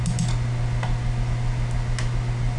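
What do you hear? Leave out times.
Scattered light clicks of a computer mouse and keyboard, about eight, over a low steady electrical hum.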